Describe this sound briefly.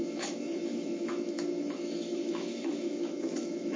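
A person chewing and eating, with scattered wet mouth smacks and small clicks. A steady low hum runs underneath.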